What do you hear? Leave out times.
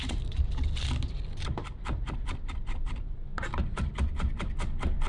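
A knife cutting and scraping out the inside of a raw cabbage head, the crisp leaves crunching and tearing in irregular strokes.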